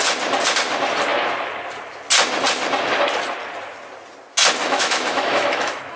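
Bursts of automatic gunfire, three short volleys of rapid shots about two and a half seconds apart and another starting at the very end. Each burst is followed by a long, fading echo.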